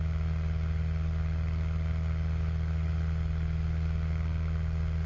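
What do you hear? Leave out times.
Cessna 182 single piston engine and propeller holding a steady cruise drone, heard from inside the cabin: a deep even hum with a rushing hiss above it, unchanging throughout.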